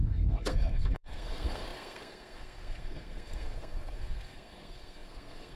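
Wind and sea around a small fishing boat offshore: a loud low rumble of wind on the microphone that cuts off abruptly about half a second in, giving way to a softer, even wash of water and wind.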